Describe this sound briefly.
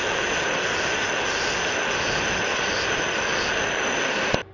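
Milling machine running and cutting with a 60-degree three-tooth carbide cutter, milling gripping grooves into a steel toe-clamp jaw.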